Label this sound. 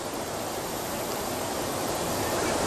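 bird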